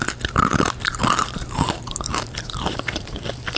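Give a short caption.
Close-miked eating sounds: irregular crunches and chewing clicks, picked up by an earphone microphone held at the mouth.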